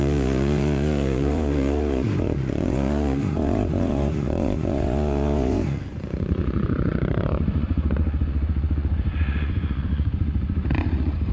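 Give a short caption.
Single-cylinder sport quad engine under riding load, its pitch rising and falling again and again as the throttle is opened and eased off.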